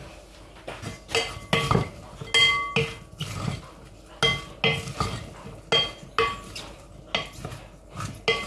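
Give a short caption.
Wooden spoon tossing chopped salad in a glass mixing bowl: the spoon knocks against the glass, each knock ringing briefly.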